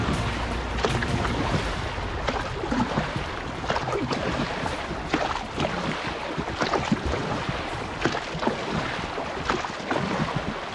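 Water splashing and sloshing in repeated, irregular bursts as swim fins kick behind an inflatable float tube, with wind on the microphone.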